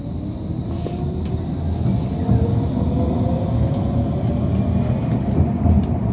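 Inside a tram pulling away from a stop: a steady low rumble from the wheels and car body, with the electric traction motor's whine rising slowly in pitch as the tram accelerates. Light clicks and rattles sound over the top.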